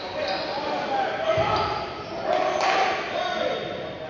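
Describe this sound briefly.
Basketball bouncing on a hardwood gym floor amid the echoing voices of players and spectators, with short high sneaker squeaks scattered through.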